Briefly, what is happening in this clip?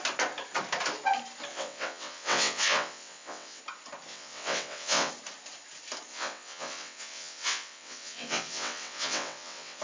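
Charcoal filter and vent grille panel of a Samsung over-the-range microwave being slid into place by hand: an irregular string of clicks, knocks and scraping.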